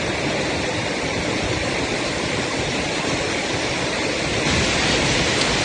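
Steady rush of sea surf breaking along the beach, with a low rumble underneath; it gets a little louder about three-quarters of the way in.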